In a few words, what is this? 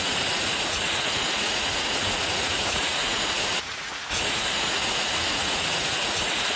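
spray can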